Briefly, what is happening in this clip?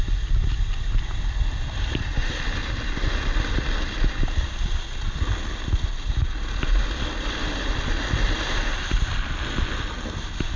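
Wind buffeting a body-mounted action camera's microphone during a run down a groomed ski slope.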